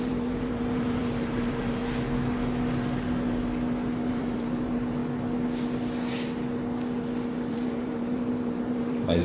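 Steady low mechanical hum with a fainter, higher tone above it, like room machinery running, with a few faint ticks here and there.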